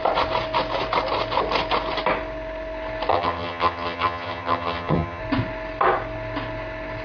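Chilled dough being grated on a metal box grater: two runs of quick rasping strokes, about four a second, with a few sharp knocks, the loudest near the end.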